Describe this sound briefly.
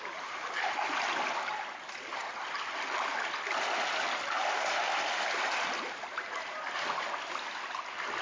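Canal water splashing and sloshing close by from a person swimming.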